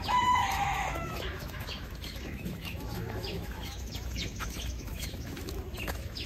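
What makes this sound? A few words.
rooster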